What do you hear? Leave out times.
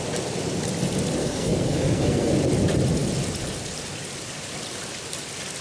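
Thunder rumbling over steady rain in a squall-line thunderstorm.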